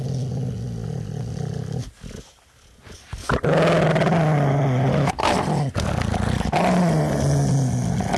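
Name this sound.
growling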